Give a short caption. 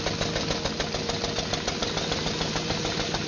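Single-cylinder Asaa stationary diesel engine running with a steady, even beat, powering a threshing machine as sheaves are fed in, with the machine's hum over it.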